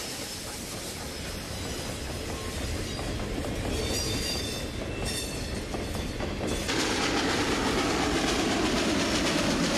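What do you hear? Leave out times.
A steam-hauled freight train of hopper cars rolling past on the rails with a steady rumble and clatter of wheels.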